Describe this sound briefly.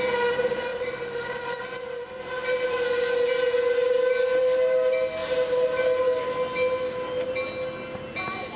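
Amtrak passenger train pulling into a station.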